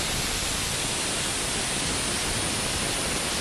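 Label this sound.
angle grinder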